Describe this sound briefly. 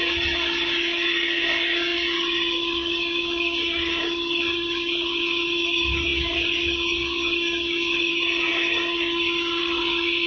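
Big-gun rain-gun sprinkler throwing its jet over a crop, a continuous hiss of spraying water with a steady hum underneath and the ratcheting clack of its swing-arm drive as the gun turns.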